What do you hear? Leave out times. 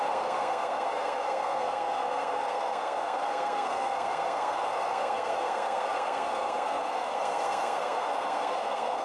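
A passenger train running along the track, heard from aboard: steady, even running noise with no change in level.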